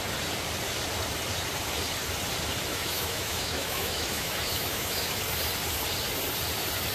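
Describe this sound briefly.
A stream running steadily over stones, a continuous rush of water.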